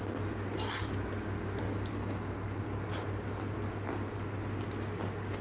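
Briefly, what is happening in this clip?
Eating sounds: chewing, and a metal spoon clinking and scraping on a plate, with a few sharp clicks, over a steady low hum.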